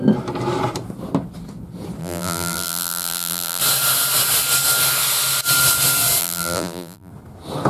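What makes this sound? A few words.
wood lathe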